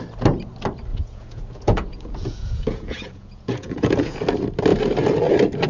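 A car door is opened with a few sharp clicks and knocks, then gear is rummaged through and clattered about inside the car.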